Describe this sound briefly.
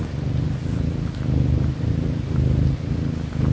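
A cat purring faintly.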